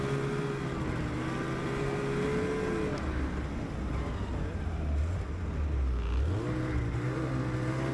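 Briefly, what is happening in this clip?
Snowmobile engine running under way, its pitch rising and falling as the throttle is worked.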